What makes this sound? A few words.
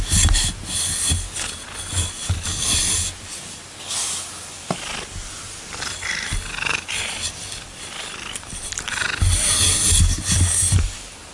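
cat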